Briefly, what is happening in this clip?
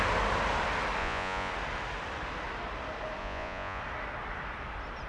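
Airbus A321neo jet engines as the airliner lands.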